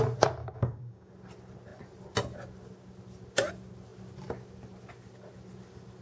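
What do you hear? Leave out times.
Chef's knife blade scraping across a plastic cutting board in repeated strokes, pushing cubes of cheese off the board into a casserole dish.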